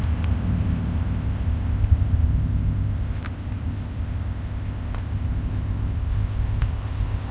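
An engine running steadily close by: a low, even hum.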